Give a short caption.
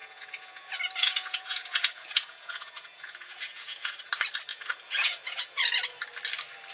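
Screwdrivers prying a small lawn-tractor tire's bead over a steel rim: irregular scraping, clinking of metal on the rim and rubbing of rubber. A faint thin wavering whine runs underneath.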